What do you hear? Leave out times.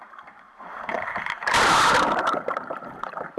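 Sea water splashing and sloshing against a sit-on-top kayak and a paddler in a drysuit as he climbs back aboard after a capsize.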